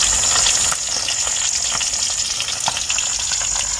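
A fish frying in hot oil in a wok: a steady sizzle with scattered small pops and crackles.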